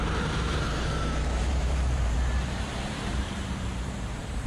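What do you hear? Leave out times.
Road traffic on a wet city street.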